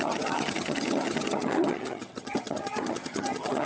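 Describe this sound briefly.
Paintball markers firing in rapid strings of pops, with players' voices shouting over them.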